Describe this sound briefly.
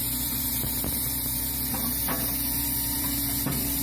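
Grapple truck's engine running steadily with a hydraulic hum as its grapple swings and lowers over the bridge ties.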